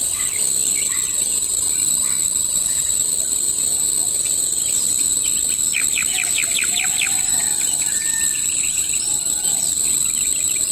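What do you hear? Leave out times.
Steady, high-pitched insect chorus shrilling without a break.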